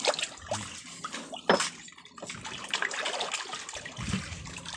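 Seawater splashing and dripping at the side of a small boat as a hooked fish thrashes at the surface and is grabbed by hand. There is one sudden louder hit about two seconds in.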